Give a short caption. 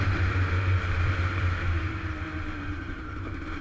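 Dirt bike engine running under way, its note rising and falling as the throttle opens and closes, with wind rushing over the helmet-mounted microphone.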